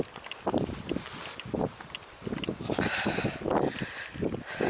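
Wind buffeting the camera's microphone in irregular gusts, with footsteps on a gravel track.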